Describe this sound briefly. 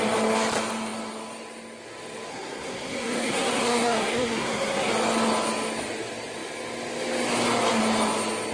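Hoover Elite Rewind upright vacuum cleaner running on carpet.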